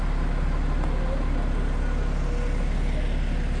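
Street traffic: a steady low engine hum under constant road noise.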